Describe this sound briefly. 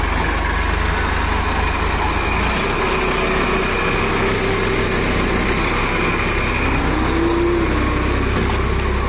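Diesel engines of a JCB 3DX backhoe loader and an Eicher tractor running.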